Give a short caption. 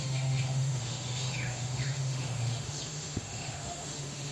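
Birds calling in the background.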